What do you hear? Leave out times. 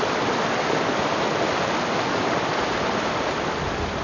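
Rushing water of a fast, shallow river running over rocks, a steady hiss.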